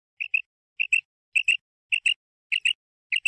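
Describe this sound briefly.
Female common quail calling.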